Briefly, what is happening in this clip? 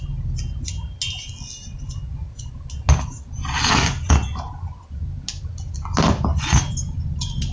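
Small clicks, knocks and rustling as a two-stroke trimmer cylinder and small tools are handled on a workbench, over a low steady hum.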